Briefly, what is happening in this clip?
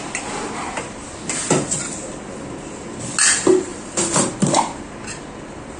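Metal spoon clinking and scraping against a stainless steel bowl of potato filling: a few sharp knocks.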